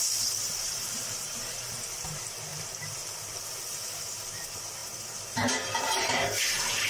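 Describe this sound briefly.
Flour-coated potato slices deep-frying in hot mustard oil in a kadhai.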